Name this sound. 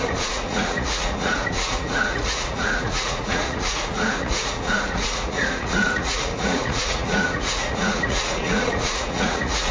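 sawmill machinery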